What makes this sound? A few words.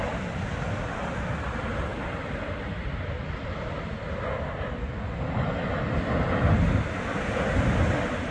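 wind and surf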